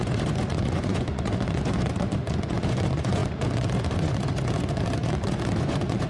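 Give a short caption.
Massed aerial rockets (voladores) launching and bursting all at once, their overlapping bangs and whooshes merging into one unbroken, very loud din with no gaps.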